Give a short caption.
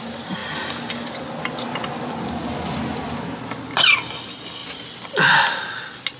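Hand work on the fuel injector's plastic electrical connector: a string of small clicks and knocks.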